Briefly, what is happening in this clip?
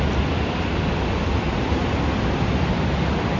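Steady rushing noise with a heavy, fluttering low rumble: wind buffeting a phone microphone while walking through an open-sided walkway.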